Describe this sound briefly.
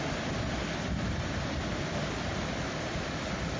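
Continuous heavy rain, a steady even hiss.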